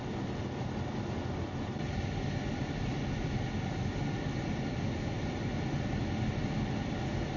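Steady engine and road noise heard from inside a car driving on a snow-covered highway, a constant low rumble that steps up slightly about one and a half seconds in.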